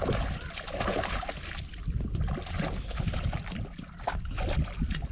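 Outdoor wind and water noise: a steady low rumble of wind on the microphone over a soft, rushing wash like lapping water, with a few short knocks.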